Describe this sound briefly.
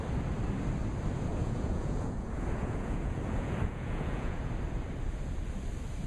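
Ocean surf washing on a beach.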